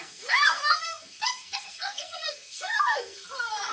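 A young girl crying out and whining in distress, a run of short high-pitched cries rising and falling in pitch.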